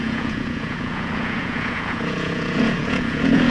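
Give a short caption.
Yamaha WR250 dirt bike engine under way, its pitch rising and falling as the rider works the throttle.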